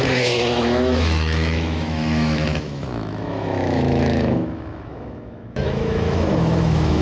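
Pickup trucks accelerating past one after another, each engine's pitch climbing and then fading as it goes by. After an abrupt cut about five seconds in, a Chevrolet Camaro's engine runs with a low, steady note.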